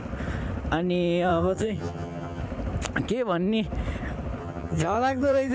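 Yamaha R15 V3's single-cylinder engine running steadily as the motorcycle is ridden at low speed, mixed with a low rumble of wind on the microphone. A man's voice talks over it in three short stretches.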